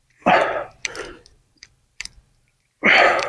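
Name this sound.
breathing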